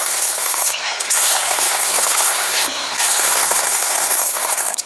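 A large gyuto knife rubbed back and forth by hand on a wet whetstone, its back face held flat against the stone: a steady gritty scraping, broken by short pauses about a second in, about three seconds in and near the end.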